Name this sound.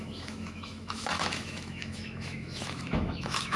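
plastic toys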